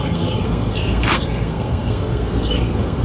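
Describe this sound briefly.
French bulldog puppy licking and chewing ice cubes on concrete.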